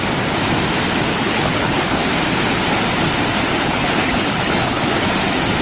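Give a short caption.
Chagrin Falls waterfall in heavy, muddy flow, pouring over the rock ledge into a churning pool: a steady, unbroken rush of water.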